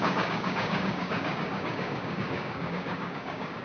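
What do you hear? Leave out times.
BR Standard Class 4 4-6-0 steam locomotive No. 75014 running at speed with rapid exhaust beats, growing louder as it approaches.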